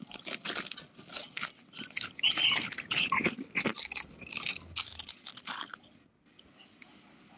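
Irregular crunching and crackling noises, dense for about six seconds, then dying down to faint scattered clicks.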